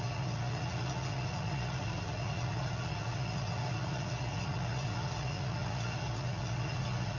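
Imextech electric drum coffee roaster running mid-roast: a steady, even mechanical hum.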